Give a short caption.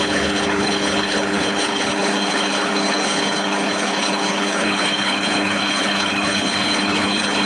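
Small metal lathe running steadily while its cutting tool turns down a thin metal pin: an even hum of a few steady tones over a continuous rushing noise.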